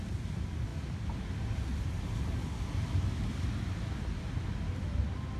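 Wind buffeting the microphone: an uneven low rumble over a steady outdoor hiss.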